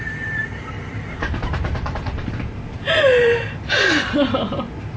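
A young woman's excited, high-pitched squealing and shrieking for joy: a thin held squeal, a fast run of taps, then two loud shrieks that fall in pitch, about two and a half and three and a half seconds in.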